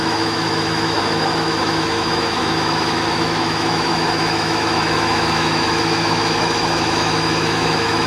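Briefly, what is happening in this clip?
Diesel farm tractor engine running steadily while working a flooded rice paddy, an even hum that holds its pitch throughout.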